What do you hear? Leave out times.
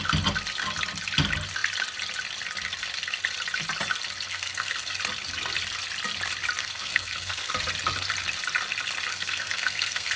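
Battered pieces of salt cod (baccalà) deep-frying in a steel pot of oil, giving a steady crackling sizzle.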